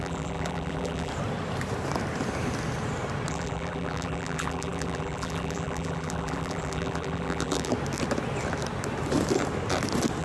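Steady outdoor background noise with scattered faint clicks, and a cluster of louder short sounds in the last few seconds.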